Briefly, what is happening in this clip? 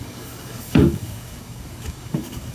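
Black coloured pencil shading on paper, a faint steady scratching.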